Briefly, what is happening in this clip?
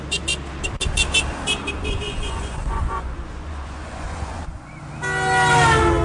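Traffic passing close by, a heavy dump truck with trailer rumbling past, with horns honking.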